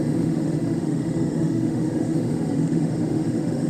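A steady low rumble of background noise, even in level, with no distinct events.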